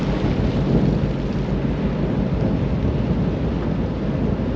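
Wind buffeting the microphone over a steady low rumble from a ship at sea.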